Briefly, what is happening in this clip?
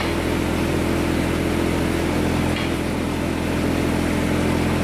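22 hp Kubota diesel engine of a Boxer 322D walk-behind drilling rig running steadily at one constant speed.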